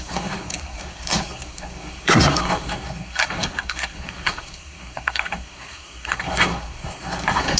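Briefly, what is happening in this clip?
Scattered light plastic clicks and rattles from a string of mini LED Christmas lights, plastic clothespins and a plastic light-repair tool being handled.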